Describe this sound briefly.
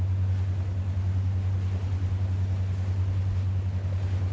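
Boat's outboard motors running steadily at cruising speed, a loud low drone over the rush of wind and water.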